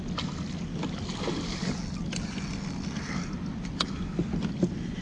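Sounds of a kayak on open water: a steady low rumble of wind on the microphone and water lapping at the hull, with a few sharp light clicks and knocks at irregular moments.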